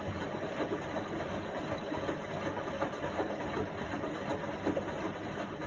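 Indesit front-loading washing machine running a wash, its drum turning the wet laundry: a steady churning with many small knocks and splashes.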